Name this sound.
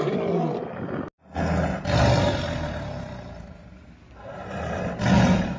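tiger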